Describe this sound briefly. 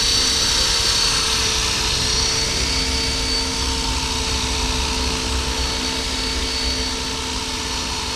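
Honey Bee King 2 electric RC helicopter with an Esky 3900 brushless motor hovering: the motor and rotor drive give a continuous high whine with a rotor buzz underneath, its pitch wavering slightly as the throttle and rotor speed are held for the hover.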